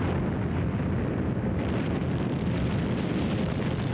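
A warship blowing up at sea: a sudden blast just after the start, then a long, continuous rumble of explosions.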